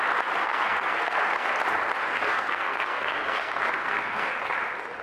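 Audience applauding, a steady clatter of many hands clapping that dies away near the end.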